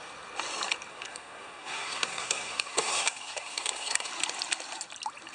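Water splashing and dripping as the Lego bottle boat's side propellers churn the pool surface: a short burst about half a second in, then a longer stretch of splashes and drop-like plinks that dies away near the end.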